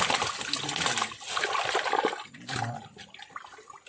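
Live fish thrashing in a wicker basket of muddy water, a dense run of splashes and slaps that dies down after about two and a half seconds.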